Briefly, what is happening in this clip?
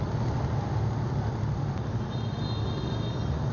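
Steady low rumble of street traffic, broken by two short silences.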